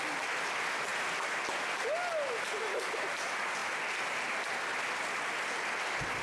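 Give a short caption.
Audience applauding steadily.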